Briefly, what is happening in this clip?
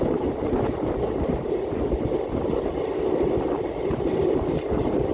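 Moving passenger train heard from its open doorway: continuous rumble and clatter of wheels on rails.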